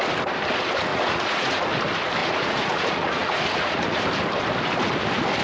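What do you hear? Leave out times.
Steady wind rush on the microphone mixed with water noise from a boat moving along on the water, an even hiss with no distinct strokes.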